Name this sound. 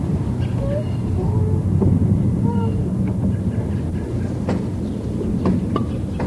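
swing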